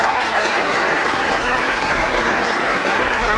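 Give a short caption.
Audience applauding: steady, dense clapping from a large crowd of hands, holding at an even level throughout.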